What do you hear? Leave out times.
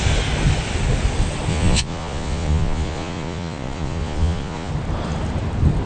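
Strong gusty wind buffeting the camera microphone as a heavy rumbling noise.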